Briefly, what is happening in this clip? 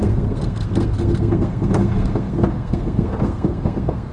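Old gondola railcar rolling slowly along the siding, its wheels clicking and creaking over the track.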